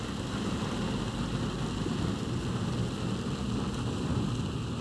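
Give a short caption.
Heavy rain beating on a vehicle's roof and windshield, heard from inside the moving vehicle: a steady, dense rush with a deep rumble underneath.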